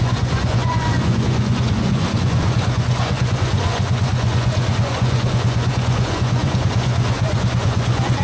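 A small engine idling close by with a rapid, even pulse, over the steady hiss of heavy rain.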